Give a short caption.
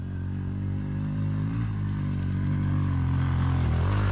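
Honda CRF110 dirt bike's small four-stroke single-cylinder engine working under load on a rocky hill climb.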